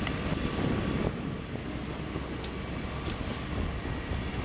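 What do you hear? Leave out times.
Steady low rumble of wind buffeting the microphone over a running excavator engine, with a few faint clicks and knocks from concrete blocks being handled.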